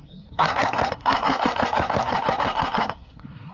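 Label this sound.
airsoft gun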